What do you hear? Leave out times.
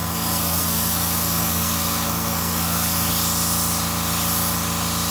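Airbrush spraying paint in short, uneven hisses as the trigger is worked, over the steady hum of the air compressor feeding it.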